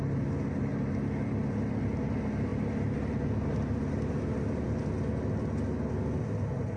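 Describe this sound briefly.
Cabin noise inside a GAZ-322133 (Luidor-225000) minibus under way: its UMZ-4216 four-cylinder engine drones steadily over road noise.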